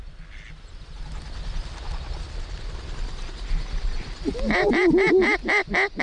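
A quick series of about seven loud duck quacks, starting about four and a half seconds in, over a steady low rush of wind.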